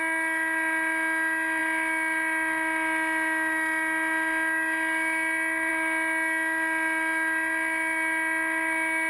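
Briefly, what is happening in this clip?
Dynam Hawk Sky RC plane's electric motor and propeller whining at a steady high pitch under power.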